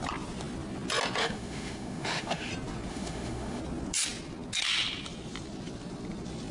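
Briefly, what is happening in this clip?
Glassware and bottles clink at a drinks trolley while a drink is made up, with a few light clinks.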